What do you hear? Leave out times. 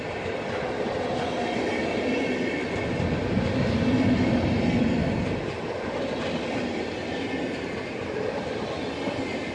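Euro-Express passenger coaches rushing through a station without stopping: a steady rush and rumble of steel wheels on rail with clickety-clack, the rumble swelling and fading several times as the coaches go by.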